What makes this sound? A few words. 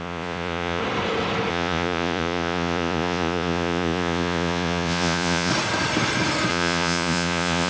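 freight train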